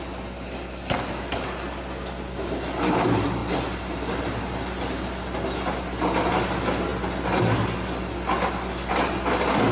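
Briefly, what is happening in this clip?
Plastic pipe crusher chopping 110 mm PPR pipe.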